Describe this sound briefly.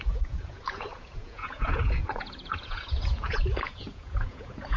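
Water splashing and sloshing around a small fishing boat, with scattered knocks and clicks and a low rumble of wind on the microphone.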